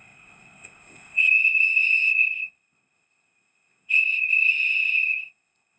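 Two long, steady high-pitched whistles about a second and a half apart, each one dipping slightly in pitch as it ends.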